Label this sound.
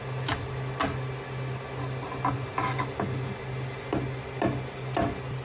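plastic object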